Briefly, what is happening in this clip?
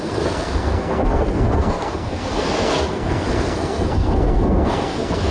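Sea surf breaking and washing against a rocky cliff base, with wind buffeting the microphone in a heavy low rumble.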